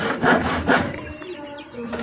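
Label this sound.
hand saw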